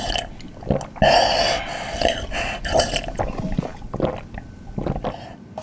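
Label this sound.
drinking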